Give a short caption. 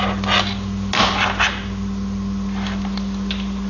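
Hands handling a stripped RG58 coax cable and its cut-off pieces on a cutting mat: a few light clicks and taps.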